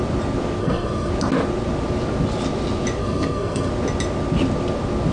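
Cucumber spears being pushed and packed into a glass jar by hand: one sharp knock about a second in, then scattered faint light clicks, over a faint steady hum.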